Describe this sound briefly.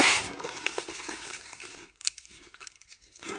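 Crumbled plain gym chalk mixed with cornstarch being squeezed and pressed by hand, giving uneven squeaky crunches.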